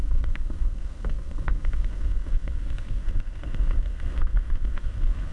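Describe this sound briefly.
Motorcycle riding along a rough dirt embankment: engine running under a heavy, steady rumble of wind buffeting the microphone, with a few sharp knocks.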